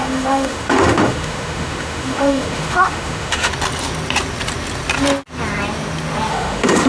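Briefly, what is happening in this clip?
Scattered knocks and clinks of kitchenware: a plastic strainer and utensils tapping against a metal stockpot as fermented fish paste is strained into the broth and fish and shrimp are added. Faint voices in the background.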